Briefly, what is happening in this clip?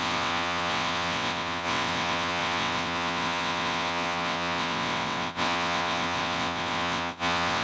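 Combine harvester diesel engines running steadily.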